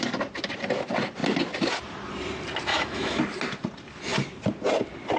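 Sharp plastic clicks and scraping as push-in plastic trim fasteners are pressed home through a Ford Fiesta Mk7's plastic wheel arch liner, a handful of separate clicks spread out.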